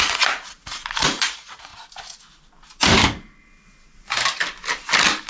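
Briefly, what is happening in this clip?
Plastic toy guns knocking and clattering as they are handled and dropped into a cardboard box full of other toy guns, with a few heavier thuds and rubbing and scraping between.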